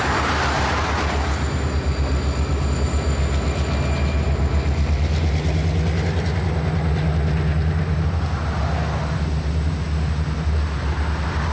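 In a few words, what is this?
diesel locomotive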